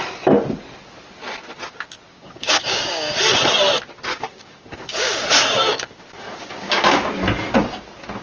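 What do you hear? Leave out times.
Wooden plywood router-carriage parts and a plunge router being handled and fitted together on a workbench: scattered knocks, taps and clatter of wood.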